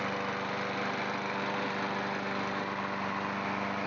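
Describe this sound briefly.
Ariens walk-behind lawn mower's Kohler single-cylinder engine running steadily at an even speed.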